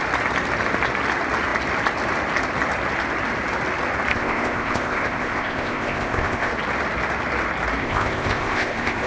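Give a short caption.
Audience applauding steadily and at length, a dense, even patter of many hands clapping.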